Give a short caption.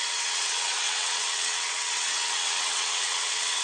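Handheld electric power tool cutting into a block of ice, its motor running steadily with a whine.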